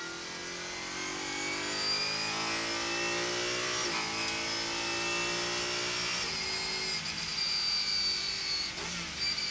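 BMW car engine accelerating, its pitch climbing steadily. The pitch drops suddenly about four seconds in, like an upshift, and changes again about two and a half seconds later.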